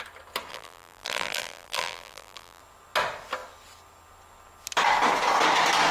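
Several light clicks and knocks, a few in quick pairs, then about a second of rustling or scraping noise starting about four and a half seconds in, in a small room.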